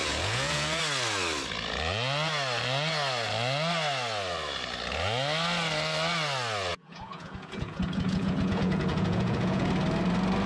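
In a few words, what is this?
chainsaw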